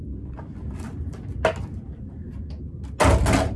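Plastic packaging being handled: light rustles and small clicks, a sharp click about one and a half seconds in, and a louder half-second rustle and clatter of plastic near the end.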